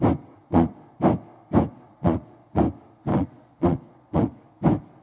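Kapalabhati breathing: a woman's short, forceful exhalations driven by the abdominal muscles, about two a second, each a sharp puff of air through the nose followed by a passive inhale.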